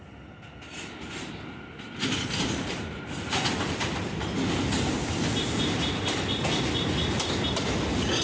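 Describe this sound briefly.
New York City subway train on the elevated Jamaica Line coming into the station. A low rumble builds slowly.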